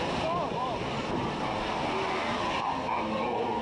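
Indistinct voices over a steady rushing background noise inside the dark indoor section of a log flume ride.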